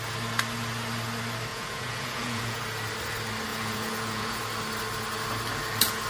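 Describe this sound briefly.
Steady electrical hum and fan noise from a switched-on Cajon orbital welding power supply.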